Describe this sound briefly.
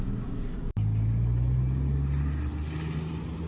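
Toyota JZX100 drift car's engine.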